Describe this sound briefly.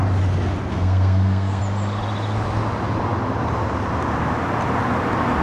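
Steam-hauled passenger train pulling away, a continuous rush of the train and the steam engine working, with a steady low hum from the diesel locomotive coupled at the rear.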